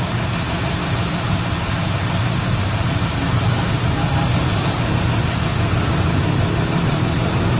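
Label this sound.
bus engine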